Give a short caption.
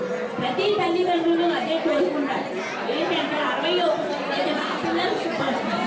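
A woman speaking into a handheld microphone, her voice carrying in a large hall, with background chatter underneath.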